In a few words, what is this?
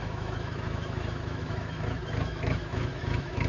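tractor engine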